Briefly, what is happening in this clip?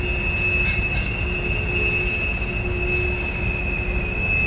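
Freight train cars rolling through a tight curve, their wheel flanges squealing in a steady high-pitched tone over a continuous low rumble of wheels on rail.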